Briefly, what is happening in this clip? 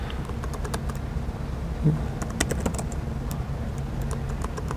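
Typing on a laptop keyboard: irregular key clicks in quick clusters, over a steady low hum.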